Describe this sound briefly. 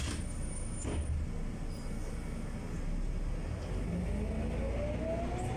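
Mercedes-Benz O345 city bus with a ZF 4HP-500 automatic gearbox.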